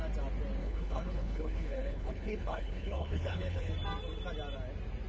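A man talking inside a bus over the steady low rumble of the bus's engine.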